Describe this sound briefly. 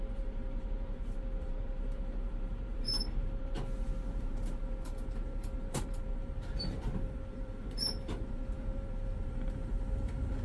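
Konstal 105Na tram running along the track, heard from the driver's cab: a steady low rumble of wheels and running gear with a constant whine.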